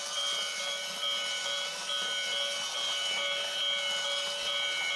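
Battery-powered toy steam-locomotive train set running on its plastic track: a steady, high-pitched whine made of several tones that pulse slightly, about three times a second, over a rattling hiss.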